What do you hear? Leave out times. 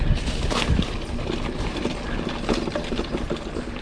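Mountain bike ridden over a rough, rocky trail: irregular rattling and knocking from the bike and tyres.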